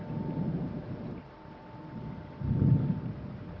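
A low rumbling noise that swells twice, once around the start and louder about three seconds in, over a faint steady hum.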